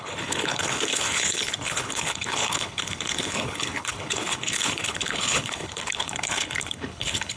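Plastic snack wrapper crinkling as it is handled: irregular crackles with one sharper click about two seconds in.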